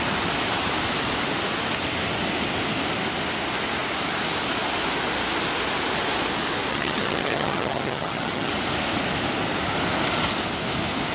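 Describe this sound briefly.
Ocean surf breaking and washing through the shallows: a steady, dense rush of foaming water.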